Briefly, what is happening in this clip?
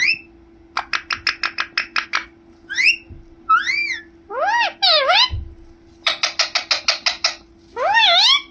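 Indian ringneck parakeet chattering: a string of chirps and short whistles, with several quick runs of rapid repeated notes.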